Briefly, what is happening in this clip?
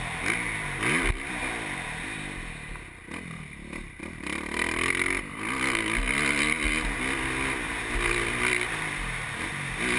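KTM motocross bike engine revving hard and backing off again and again as it is ridden around a dirt track, heard close up from the rider's helmet camera.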